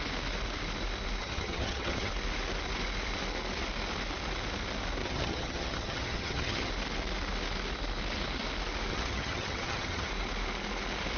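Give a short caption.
Tour helicopter in flight with its doors off: loud, steady rotor and turbine noise mixed with wind rushing through the open cabin, with a thin steady whine above it.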